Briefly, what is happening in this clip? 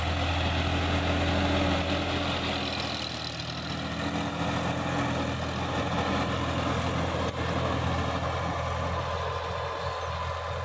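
Sonalika tractor's diesel engine running steadily under load while it pulls a tillage implement through the soil.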